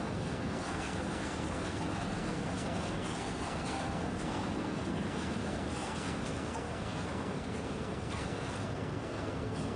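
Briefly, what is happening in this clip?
Covered hopper cars of a slow freight grain train rolling past on steel wheels: a steady rumble with frequent sharp clicks of wheels crossing rail joints.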